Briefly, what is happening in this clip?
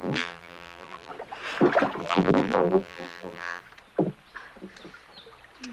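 Oars dipping and splashing as a wooden rowboat is rowed, in several uneven strokes.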